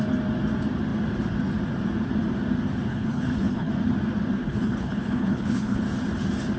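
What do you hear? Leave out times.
JR Central 313 series electric train running along the line, heard from inside the front of the train: a steady rumble of wheels on rail with a constant low hum.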